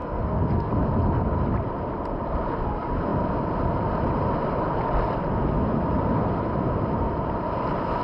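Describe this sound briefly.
Surf washing and churning around pier pilings close to the microphone, with wind buffeting the microphone throughout. A thin steady whine runs underneath.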